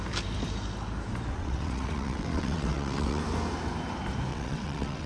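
Steady vehicle and road-traffic noise: a low rumble with a hiss above it, and a brief tick about half a second in.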